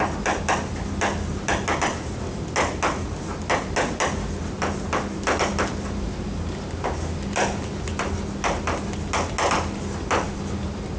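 Chalk writing on a blackboard: a string of quick, irregular taps and short scratches as the letters are written, over a steady low hum.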